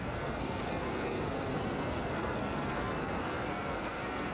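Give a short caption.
Steady rushing noise of surf breaking on the beach, mixed with wind buffeting the microphone.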